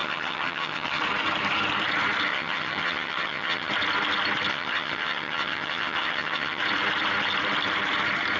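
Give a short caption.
An old lathe running under its electric motor, driving the belt pulley and a gear train that includes a freshly fitted 3D-printed plastic gear, with the transmission engaged to turn the lead screw.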